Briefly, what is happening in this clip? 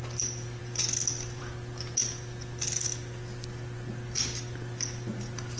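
Poker chips clicking and clacking together as a player handles his chip stacks and cuts out a raise: a scatter of short, sharp clicks at irregular intervals, over a steady low hum.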